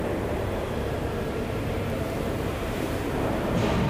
Nossa Senhora do Pópulo, Portugal - Crazy Echoes
Recorded with a ZoomH4N. No distinguishable voices, only echoes.
3 March 2014, 17:18